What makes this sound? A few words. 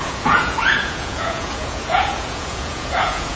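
dog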